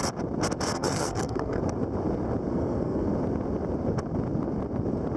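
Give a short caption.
Wind buffeting the camera microphone: a steady low rumble.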